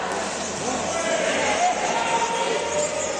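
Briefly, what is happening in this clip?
Volleyball rally echoing in a large indoor hall: the ball is struck sharply by hand several times amid continuous shouting from players and spectators.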